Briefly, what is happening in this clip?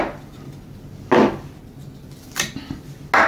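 Handling of a black plastic dome drive gear and its encoder wheel as the taped-on wheel is pulled free.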